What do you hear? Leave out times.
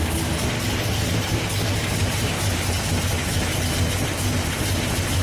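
Pontiac 428 V8, bored .030 over, idling steadily.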